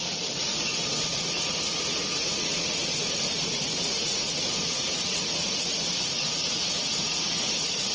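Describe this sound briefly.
Flour mill machinery running steadily: an even, high-pitched hiss and whine with no breaks, with faint steady tones beneath it.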